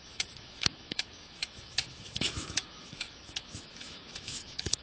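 Antique Paris clock movement with a front-mounted escapement, a Vincenti movement from around 1856, ticking evenly about two and a half times a second as its pendulum swings; it is running normally. From about halfway through, rubbing and a few knocks from handling join the ticks.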